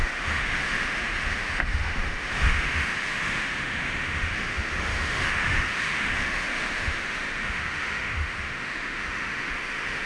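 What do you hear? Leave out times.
Whitewater rushing and churning around a kayak running a steep creek rapid, with low wind rumble on the microphone.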